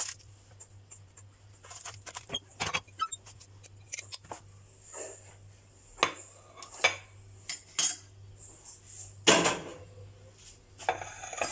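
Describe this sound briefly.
Ceramic plates and a serving platter being handled as food is plated: scattered irregular clinks and knocks of dishes set down on a stone counter, with a few short scrapes.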